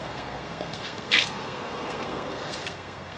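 A steady low hum with a light background hiss, and a short scuff about one and a half seconds in, as the camera is carried on foot around a parked van.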